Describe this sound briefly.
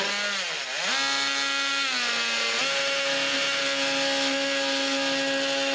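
Electric power saw cutting wood baseboard trim, making a freehand 45-degree angle cut.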